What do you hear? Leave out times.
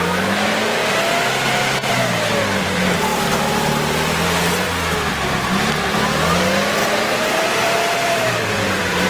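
UAZ off-roader's engine running steadily.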